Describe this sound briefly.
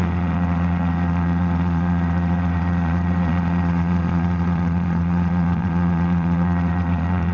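Sea-Doo personal watercraft engine running at a steady cruise of about 30–35 mph: a loud, steady low drone whose pitch drifts only slightly.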